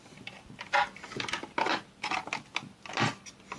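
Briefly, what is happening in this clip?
Scattered clicks, taps and small knocks of hands and tools working on an intercom handset's wiring and terminal screws.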